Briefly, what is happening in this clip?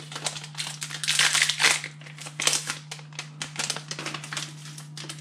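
Foil wrapper of a Pokémon TCG booster pack crinkling in the hands as the pack is opened, in irregular crackly bursts over a steady low hum.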